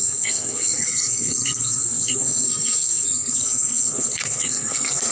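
Steady high-pitched insect drone with small bird chirps over it in the first half. A sharp click comes about four seconds in. Near the end, tall grass rustles close against the microphone, with a few clicks.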